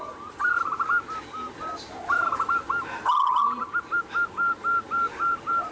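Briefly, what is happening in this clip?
Zebra dove (perkutut) singing.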